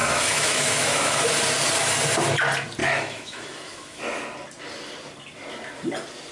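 Water running in a bathroom for about three seconds, then cut off, followed by a couple of short clicks and faint movement.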